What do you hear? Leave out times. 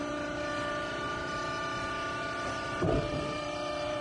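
Hydraulic power unit of a vertical used-clothes baler running, a steady mechanical hum with several level tones.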